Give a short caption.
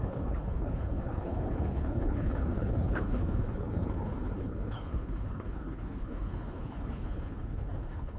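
Outdoor city street sound: traffic going by over a steady low rumble.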